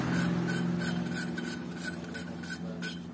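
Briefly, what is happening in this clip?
Motorcycle cylinder-head valve being lapped into its seat with grinding compound.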